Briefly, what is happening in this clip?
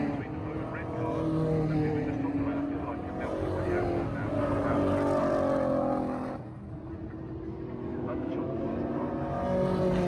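Several V8-engined racing cars lapping a circuit, passing one after another.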